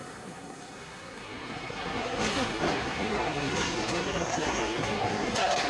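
Iyo Railway 2100-series low-floor tram rolling into the terminal close by, growing louder from about one and a half seconds in. Its wheels clack over the track, with a thin wheel squeal in the second half.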